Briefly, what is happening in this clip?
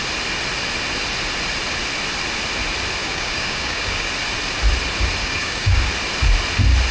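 Creek rapids rushing in a steady, even hiss.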